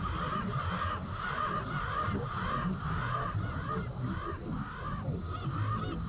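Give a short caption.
Eerie sound-design bed.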